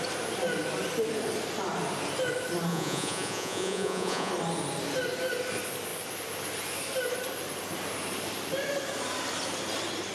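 Several 1/10 electric touring cars with 13.5-turn brushless motors racing round an indoor carpet track, their motors and drivetrains whining as they rise and fall with throttle, echoing in the hall. An indistinct voice is heard underneath.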